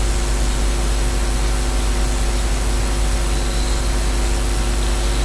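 Steady hum and hiss with a strong low drone and a few fixed tones, including a faint high whine, unchanging throughout: constant background noise of the recording setup, with no speech.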